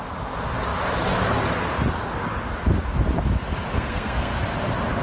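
Heavy goods lorry driving past on a highway, its engine and tyre noise swelling as it nears and staying loud with a few low surges, with some wind on the microphone. The sound cuts off suddenly near the end.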